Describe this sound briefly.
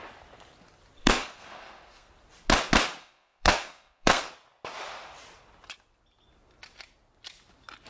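Pistol shots fired close to the microphone.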